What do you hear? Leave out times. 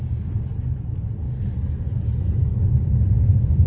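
Low rumble of a car's engine and tyres heard from inside the cabin while driving along a narrow lane.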